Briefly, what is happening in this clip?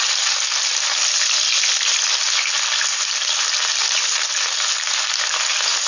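Mutton mince kebabs shallow-frying in hot oil in a frying pan: a steady, even sizzle.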